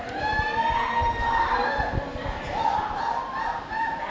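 A congregation praying aloud all at once, heard faintly: many overlapping voices with rising and falling pitches.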